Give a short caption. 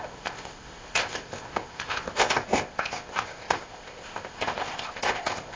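A screwdriver tightening the power supply's mounting screws into a PC case. It makes a faint, irregular series of metal clicks and ticks, with several louder clusters of clicks.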